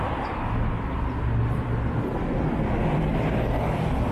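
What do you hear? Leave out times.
City street traffic at a junction: engines running and tyres on the road.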